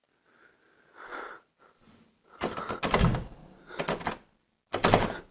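Knocking on a door: three bursts of quick heavy knocks and thuds, the first about two seconds in, the others about a second apart, with faint rustling before them.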